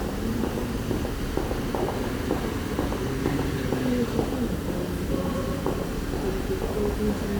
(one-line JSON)
{"title": "San Michele Church, Pavia, Italy - 04 - October, Tuesday 8am, foggy 11C, empty square few people passing by", "date": "2012-10-23 08:20:00", "description": "First day of fog of the season, early morning, empty square, birds and few people passing by. an old woman steps out of the church and talking to herself complains about the fog.", "latitude": "45.18", "longitude": "9.16", "altitude": "79", "timezone": "Europe/Rome"}